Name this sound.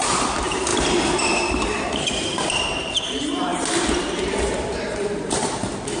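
badminton racket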